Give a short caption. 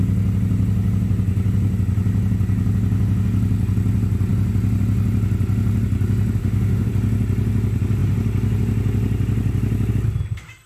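Yamaha MT-07's parallel-twin engine running steadily through an Akrapovic exhaust, at an even idle with no revving.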